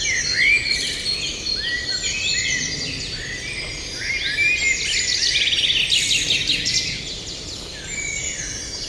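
Several songbirds chirping and whistling, many short calls overlapping over faint background noise; the calls fade out near the end.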